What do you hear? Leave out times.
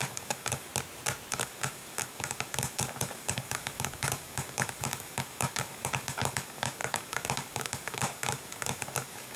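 Long natural fingernails tapping fast but gently on the hard plastic lid of an eyeshadow palette.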